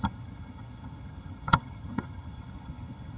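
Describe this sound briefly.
Handling noise from a small quadcopter being worked on by hand: a string of sharp clicks and knocks from its frame and parts, about eight in all.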